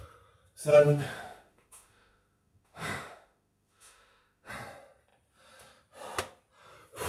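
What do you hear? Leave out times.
A man breathing hard, winded from doing Navy SEAL burpees.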